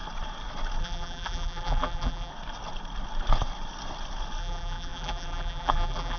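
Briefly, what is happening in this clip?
Rocky Mountain Thunderbolt mountain bike ridden fast over a rough dirt trail: a continuous rattle of sharp knocks and clicks as the tyres, frame and chain jolt over roots and stones.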